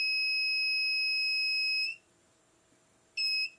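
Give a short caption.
Inductive short-circuit locator beeping with a high tone as its probe is swept along a circuit-board trace.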